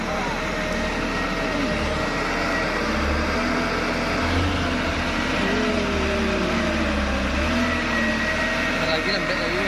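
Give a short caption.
Vehicle engines running: a motorcycle engine idling close by, with a Mitsubishi Fuso truck's diesel engine moving slowly ahead.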